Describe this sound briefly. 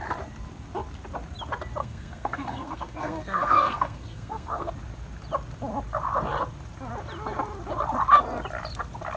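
A flock of domestic chickens clucking as they peck at feed: a steady run of short calls, with a few louder bursts of calling.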